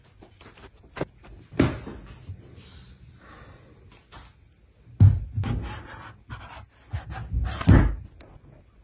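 Short hollow bamboo pieces knocking and clattering against each other and a plastic mould as they are set in place by hand: a few separate knocks, the loudest near the end.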